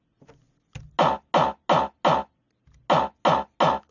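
A short, punchy sampled top kick drum, high-pass filtered at about 300–400 Hz so its low end is cut away, played back solo through studio speakers and picked up by a microphone. Two runs of four quick hits, each a short falling thump with a thin, bass-less body.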